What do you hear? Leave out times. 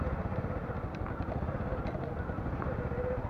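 Motorcycle engine running at low speed, a steady low rhythmic chug with small clicks and rattles over it.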